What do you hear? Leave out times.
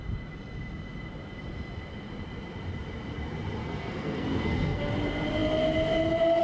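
Electrostar electric multiple unit on the move: the loud rumble and rush of the train on the track.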